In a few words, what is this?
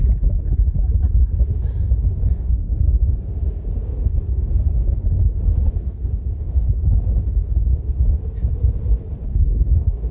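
wind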